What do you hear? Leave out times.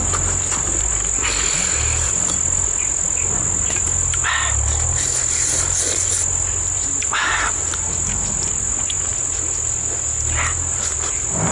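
A steady, high-pitched insect drone, typical of crickets, runs throughout, with irregular short wet crunches and slurps of a man biting and chewing fresh pineapple close to the microphone.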